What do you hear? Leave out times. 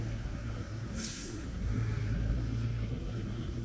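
Steady road traffic, engines running.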